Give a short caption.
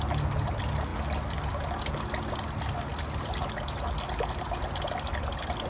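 A thin stream of water from a bamboo spout splashing steadily into a water-filled stone basin.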